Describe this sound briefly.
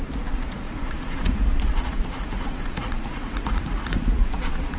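Stylus tapping and scratching on a tablet screen while writing by hand: a scattered run of light clicks.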